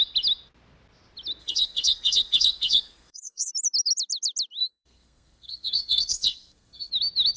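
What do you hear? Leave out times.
A warbler singing.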